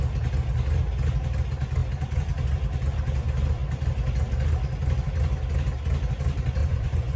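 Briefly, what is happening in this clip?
A 1966 VW Beetle's 1680cc air-cooled flat-four with dual EMPI carburettors is running.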